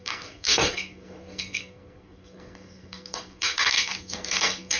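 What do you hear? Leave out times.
Kitchen scissors snipping through cooked crab shell, with the shell cracking in irregular sharp crunches that come in short bunches.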